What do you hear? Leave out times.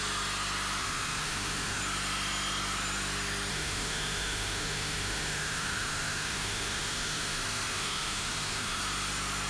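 Electric drill running steadily with a sanding pad attachment, wet-sanding a plastic headlight lens, over the steady hum of a running generator engine.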